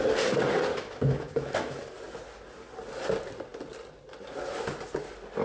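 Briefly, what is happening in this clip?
Cardboard and paper packaging rustling as hands rummage in a carton and lift out a smaller cardboard box, with irregular knocks and taps of cardboard against cardboard.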